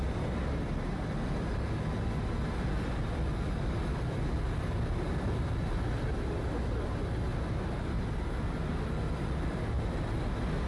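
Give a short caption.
Constant loud drone of a ship's main engine and engine-room machinery, heavy and low, with a faint steady whine riding on top.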